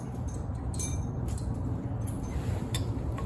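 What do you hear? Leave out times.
Handling of the inducer blower's metal fan wheel and a hex key: scattered light clicks, taps and rubbing as the wheel is picked up and the key is fitted into its hub set screw.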